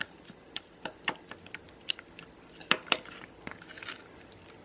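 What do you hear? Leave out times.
Wet, sticky slime being kneaded, poked and stretched by hand in a bowl, giving irregular small squelches, clicks and pops with short quiet gaps between them.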